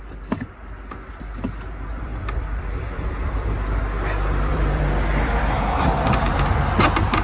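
A passing vehicle whose noise swells up over several seconds and holds near the end, with a few sharp knocks of wooden boards being handled near the end.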